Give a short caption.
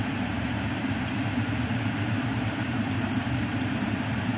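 Doughnuts deep-frying in a pan of hot oil: a steady sizzle over a low hum.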